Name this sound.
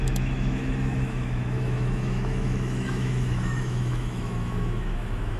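vehicle engine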